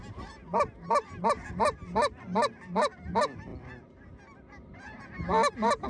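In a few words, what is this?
goose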